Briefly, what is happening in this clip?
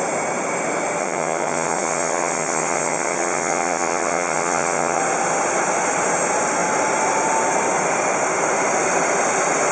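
Airbus A380's Rolls-Royce Trent 970 turbofan engines running on the ground.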